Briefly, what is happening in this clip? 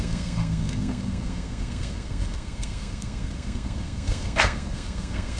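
A gloved hand digging and pushing damp vermicompost around in a plastic bin, soft rustling with a few light knocks against the tub.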